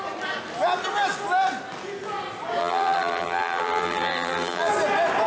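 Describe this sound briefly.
Shouting voices of spectators and coaches at a wrestling bout in a gym.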